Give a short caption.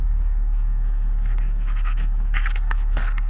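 Fishing boat's engine running with a steady low rumble, with scattered scrapes and knocks from gear being handled on deck.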